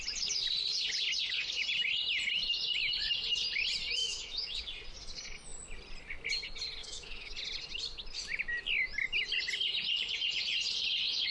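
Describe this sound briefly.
Many small birds chirping and trilling at once in a dense, unbroken chorus.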